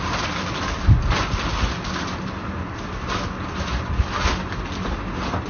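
Plastic bags crinkling and rustling as wrapped items are handled and lifted out of a cardboard box, with a few soft knocks of things shifting inside it.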